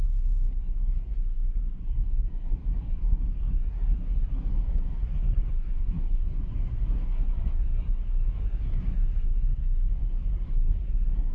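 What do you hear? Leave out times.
Engine, tyre and wind noise heard inside the cabin of a BMW being driven at speed on a race track: a loud, steady low rumble with the engine note underneath.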